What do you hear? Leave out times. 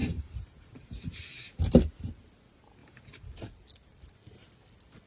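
Hands handling costume jewelry on a tabletop: a fine metal necklace chain and beads being picked up and pulled straight.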